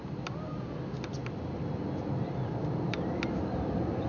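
Distant jet-engine rumble of the Boeing 747 carrying Space Shuttle Endeavour, growing steadily louder as the aircraft approaches.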